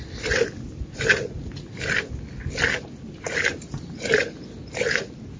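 A cow being milked by hand into a small vessel: regular squirts of milk, about one every three-quarters of a second.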